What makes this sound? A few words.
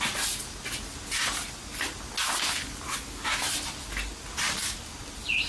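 book pages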